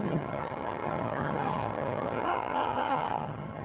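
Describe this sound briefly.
Riders' and onlookers' voices over the steady mechanical whirr of a Vekoma Boomerang roller coaster's lift hauling the train up its tower.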